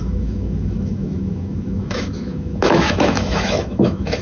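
Hands rummaging in a cardboard box, with packaging rustling and a few sharp clicks and knocks as accessories are handled, the loudest cluster a little after two and a half seconds in. A faint steady hum lies underneath.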